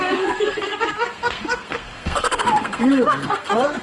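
A man laughing in repeated short bursts, mixed with bits of talk, with a brief sharp noisy burst about halfway through.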